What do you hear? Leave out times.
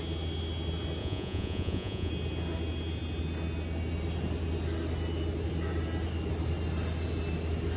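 Holztek PRO-R4F four-head CNC nesting router running: a steady high whine from the spindles over a low, even machine hum.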